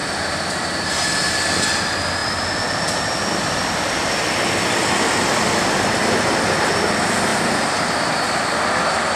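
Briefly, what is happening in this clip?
Steady drone of a diesel freight train's locomotives, an EMD SD40-2 leading, moving slowly toward the camera, mixed with road traffic passing alongside.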